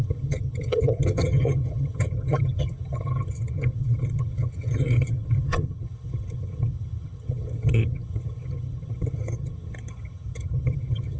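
Underwater handling noise from a handheld camera housing rubbing and knocking against a diver's suit and gear. It sits over a steady low rumble, with scattered sharp clicks, the sharpest about five seconds in.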